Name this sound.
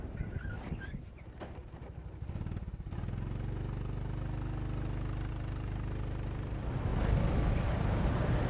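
go-kart engine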